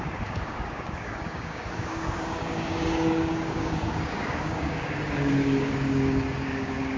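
Street traffic: motor vehicles going by, with an engine hum that comes up about one and a half seconds in and sits lower in pitch in the second half, over a steady rumble of road noise.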